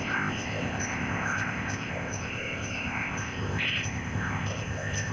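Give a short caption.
Outdoor ambience of birds calling over a steady background hiss.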